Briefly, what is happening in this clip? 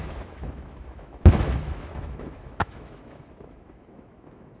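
Daytime aerial firework shells bursting overhead.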